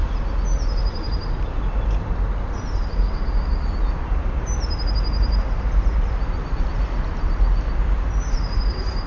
Walter-Friedrich-Straße, Berlin-Buch - river panke, morning ambience
morning ambience near river Panke (inaudible), see
(Sony PCM D50, DPA4060)